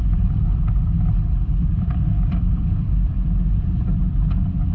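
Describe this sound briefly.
Volkswagen Golf Mk2 driving over a rough off-road track: a heavy, steady low rumble of engine and running gear, with scattered short knocks.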